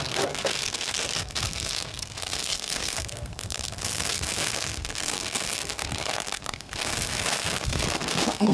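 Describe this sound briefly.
Plastic bag of cake mix being crinkled and tugged as it is struggled with and torn open.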